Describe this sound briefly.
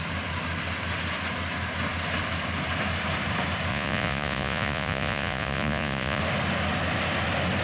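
Corn combine harvester running steadily as it harvests.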